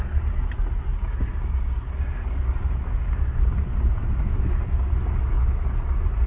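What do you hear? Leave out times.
Vehicle driving slowly down a dirt road, heard from inside the cab: a steady low rumble of engine and tyres on the rough surface.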